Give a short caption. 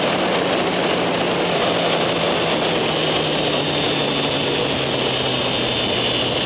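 Sport motorcycle engine under heavy wind rush on the onboard microphone, the engine note falling slowly and steadily as the bike rolls off and slows.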